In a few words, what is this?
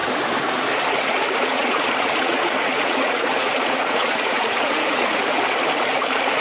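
stream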